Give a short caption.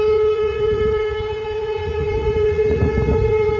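A civil-defence siren sounds one steady, unwavering tone: the Austrian 'Warnung' signal, a three-minute continuous tone that warns of approaching danger, sounded here as a test alarm. Irregular low rumbling gusts come and go underneath.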